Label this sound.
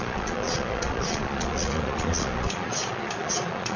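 vegetable peeler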